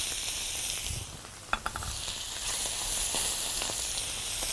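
Pieces of beef fillet sizzling in hot oil in a frying pan as they sear. A couple of light knocks sound about two seconds in, where the sizzle briefly dips.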